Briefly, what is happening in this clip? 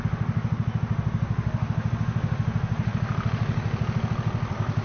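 A vehicle engine idling steadily.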